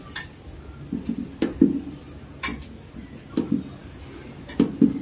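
Push buttons on a Luminous NXT solar PCU's front panel clicking as the DOWN key is pressed again and again to scroll the settings menu: a string of short clicks, some in quick pairs.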